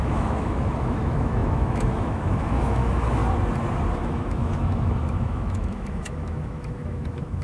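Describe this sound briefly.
Car engine and tyre noise while driving slowly.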